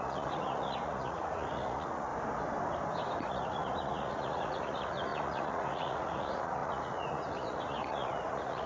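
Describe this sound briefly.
Many short, high bird chirps in quick, irregular succession over a steady background hiss of outdoor noise.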